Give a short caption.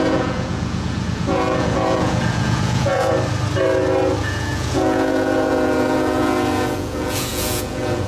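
Diesel locomotive air horn sounding a horn salute: a long series of short and long chord blasts.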